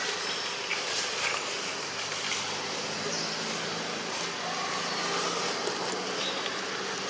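Insect buzzing over a steady background hiss, the buzz strongest through the middle.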